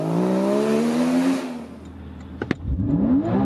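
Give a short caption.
Porsche Cayman GTS flat-six engine accelerating hard, its revs climbing and dropping back again and again with the gear changes.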